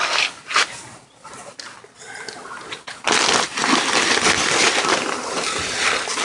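A woven plastic feed sack rustling and crinkling as it is handled, then a longer stretch of rustling and scraping from about three and a half seconds in as a plastic dipper scoops dry rice bran out of the sack.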